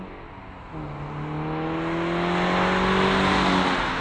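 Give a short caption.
A 2022 Subaru BRZ's flat-four engine accelerating hard past, revved toward redline.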